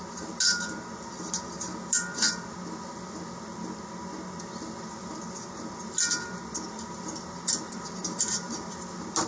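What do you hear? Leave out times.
Small metal pick clicking and scraping against a Chinese diesel heater's aluminium burner housing while the burner screen is prised out of the glow-plug hole: irregular sharp clicks and clinks over a steady low hum.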